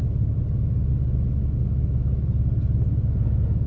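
A steady low background rumble with no speech.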